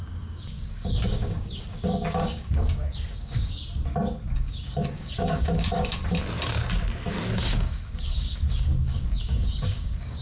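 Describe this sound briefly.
Hammer blows on a tool set against the steel oil pan (sump) of a Mercedes OM 352A diesel engine, driving at seized pan bolts: irregular metallic knocks with a ringing note.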